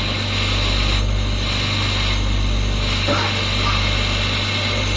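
Motor-driven lapidary grinding wheel spinning, a steady low hum with a high whine over it.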